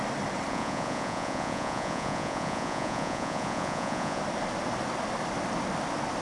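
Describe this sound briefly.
Stream water rushing and splashing steadily over a small weir of bamboo stakes and rocks, the weir overflowing with high water.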